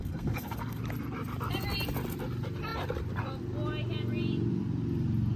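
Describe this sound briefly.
Dogs at play, whining in short high-pitched bursts with some panting, over a steady low hum.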